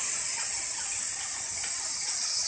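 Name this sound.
paint sprayer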